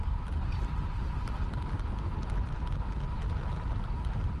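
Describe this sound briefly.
Wind buffeting the microphone of a bicycle-mounted action camera while riding at race speed, mixed with road and tyre rumble. A steady high whine sits under the rush.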